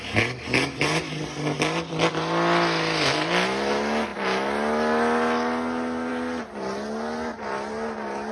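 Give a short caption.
Diesel pickup truck accelerating hard, its engine climbing in pitch and dropping back at each gear shift, several times over. After a sudden change, a Ram diesel pickup's engine runs at a steady low pitch.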